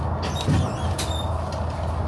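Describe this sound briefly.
City bus heard from inside, its engine running with a steady low rumble while the road hiss dies away, as when the bus slows.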